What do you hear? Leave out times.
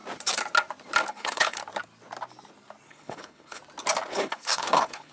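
Moulded plastic table parts knocking, clattering and scraping against each other and the tiled floor as they are pulled free of their strapping and moved.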